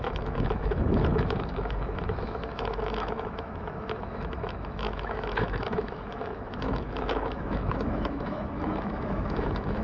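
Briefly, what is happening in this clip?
Riding a bicycle through city traffic with the camera mounted on the bike: steady road and wind noise, frequent small rattles and clicks from the bike over the pavement, and cars passing in the next lane. A sharp knock.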